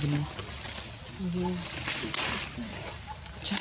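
A steady high-pitched insect drone, with two short, low murmured voice sounds and a couple of sharp clicks.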